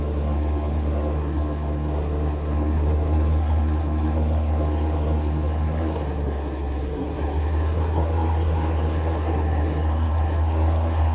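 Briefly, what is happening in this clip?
ATV engine running steadily as the quad rides along, a deep continuous drone.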